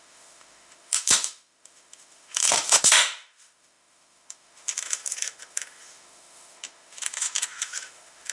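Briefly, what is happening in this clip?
Electrical arcing from 120-volt mains shorted across a VCR circuit board as it burns out.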